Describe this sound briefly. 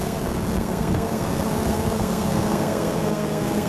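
DJI Phantom 2 quadcopter's motors and propellers whirring, picked up by the camera riding on the drone, with wind buffeting the microphone.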